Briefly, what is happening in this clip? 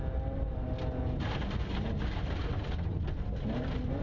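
BMW 325 Group H rally car's engine heard from inside the cabin at stage pace, its pitch climbing and dropping back again and again through gear changes. Gravel clatters against the underbody throughout.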